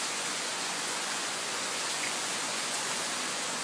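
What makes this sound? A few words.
rain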